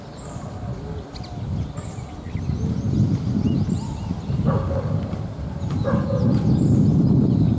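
Birds chirping in short, repeated calls over a low, irregular rumble that builds and is loudest near the end, with two brief calls from a voice or animal in the middle.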